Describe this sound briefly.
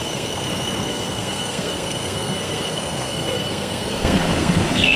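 Black baza calling.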